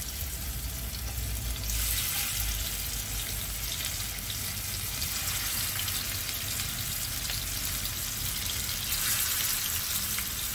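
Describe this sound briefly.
Marinated chicken pieces sizzling in hot oil in a nonstick wok as they pan-fry.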